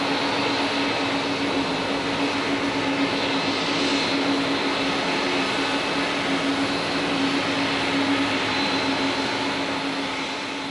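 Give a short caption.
Jet airliner engines running steadily.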